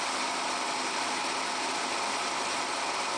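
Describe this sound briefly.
Single-engine light aircraft's piston engine and propeller droning steadily, heard inside the cockpit during the approach to landing.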